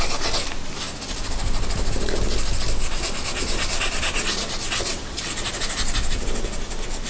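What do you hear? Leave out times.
Sandpaper rubbed by hand back and forth over a steel pocket-knife blade, quick scratchy strokes. After a short break a drill press starts up with a brief rising whine and runs steadily, spinning an abrasive disc.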